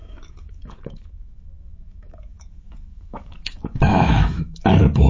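A man drinking water from a glass close to the microphone, with soft swallowing and small liquid sounds. Near the end come two loud, breathy bursts of breath.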